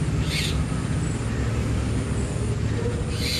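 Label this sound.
peacock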